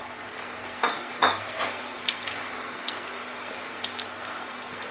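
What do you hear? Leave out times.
Light rain falling on a rooftop and brick wall.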